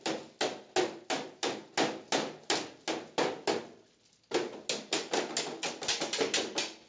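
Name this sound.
AC casing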